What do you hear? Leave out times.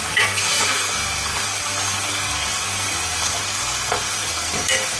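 Kachoris deep-frying in hot oil in a kadhai, a steady sizzle. A few sharp clinks of a perforated metal skimmer against the pan break through it as the kachoris are turned.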